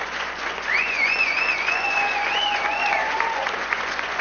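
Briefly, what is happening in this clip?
Theatre audience applauding.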